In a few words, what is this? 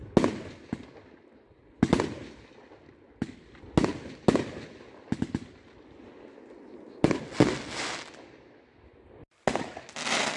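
fireworks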